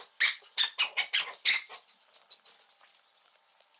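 Black cocker spaniel barking for a beer can: a quick run of about seven high, sharp barks in under two seconds, then it stops.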